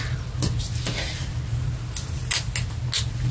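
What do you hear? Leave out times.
A few small, sharp clicks and taps of gems being picked off their strip and pressed onto a paper card.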